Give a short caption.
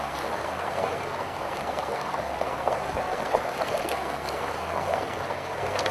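River water running over a shallow gravel riffle.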